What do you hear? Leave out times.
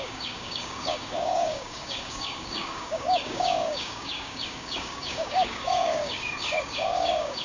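Spotted doves cooing.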